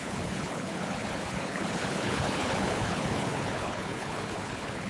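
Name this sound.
ocean surf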